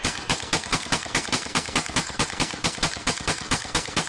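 Rapid gunfire in one unbroken string, about seven shots a second.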